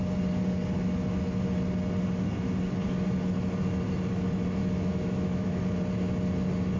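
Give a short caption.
Cabin noise of an Embraer E170 airliner taxiing, its GE CF34 turbofan engines at low thrust.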